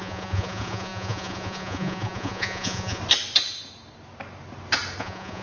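A plastic baby bottle being handled: a few light clicks and taps, bunched around the middle, as it is passed over and gripped. A steady low hum runs underneath.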